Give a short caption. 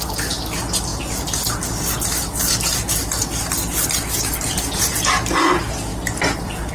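Knife slicing through roast pork on a plastic cutting board: faint cutting sounds and small clicks.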